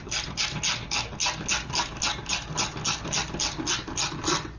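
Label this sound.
ratchet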